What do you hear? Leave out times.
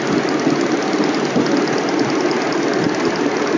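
Miniature live-steam locomotive running under way, double-headed: a steady rapid chuffing from the exhaust, with the running gear and wheels rattling along the rails.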